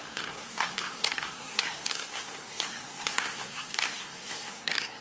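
Aerosol can of spray varnish hissing steadily as it is sprayed over fabric, with irregular faint ticks.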